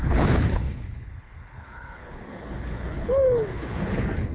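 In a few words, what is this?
wind noise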